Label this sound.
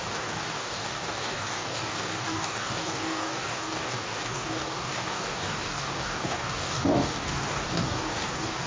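rain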